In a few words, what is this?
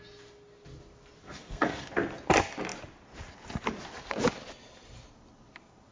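table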